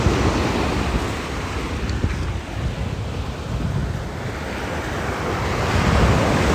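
Sea surf washing up the beach, rising in two surges with the louder one near the end, with wind buffeting the microphone.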